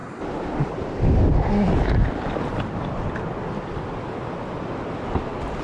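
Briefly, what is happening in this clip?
A small mountain stream rushing over stones in a shallow riffle: a steady hiss of running water.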